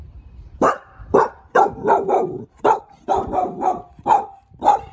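A dog barking, about ten barks in a quick, uneven run that starts about a second in.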